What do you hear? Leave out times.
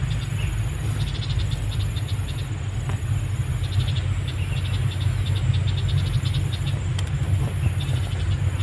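Calling insects.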